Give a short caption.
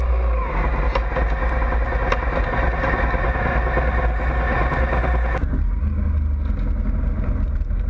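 Honda ST1100 Pan European's V4 engine running steadily at cruising speed, with road and wind noise.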